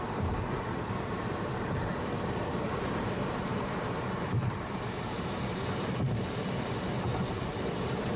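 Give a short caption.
Steady road and engine noise inside a moving car, with a few brief thumps.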